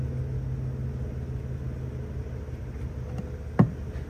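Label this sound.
vehicle engine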